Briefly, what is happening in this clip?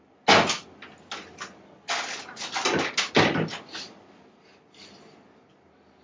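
Knuckles knocking on a wooden classroom door.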